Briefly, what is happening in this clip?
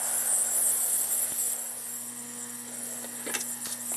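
Airbrush spraying paint with a loud steady hiss over the steady hum of its electric compressor, broken by a few sharp clicks.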